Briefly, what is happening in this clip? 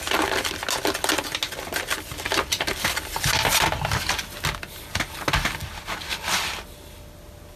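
Plastic marker barrels clicking and clacking against each other as they are pressed into a clear plastic blister tray, with the thin plastic tray crinkling.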